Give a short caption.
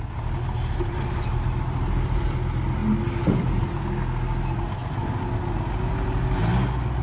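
Diesel engine of a Hyundai 5-ton dump truck running steadily while its bed is raised to tip a load of soil, with a few short knocks.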